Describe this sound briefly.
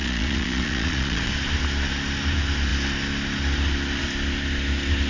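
Small outboard motor running steadily at cruising speed, driving an open fishing boat, with the rush of water and wind along the hull.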